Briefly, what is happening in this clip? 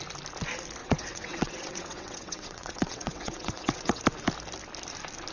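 Thick dosakaya-and-tomato curry simmering in a pan, its bubbles bursting in irregular sharp pops over a low hiss.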